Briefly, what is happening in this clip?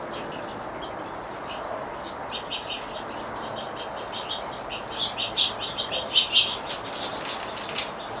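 Small finches at a seed feeder chirping.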